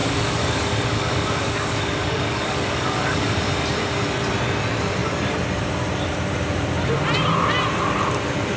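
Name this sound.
vehicle horn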